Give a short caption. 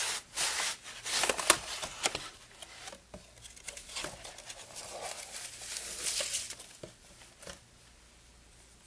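A cardboard box being handled and opened by hand: scattered knocks, taps and scrapes of the carton and its flap, with rustling and crinkling of the packaging.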